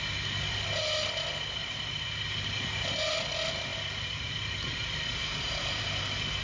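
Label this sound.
wood lathe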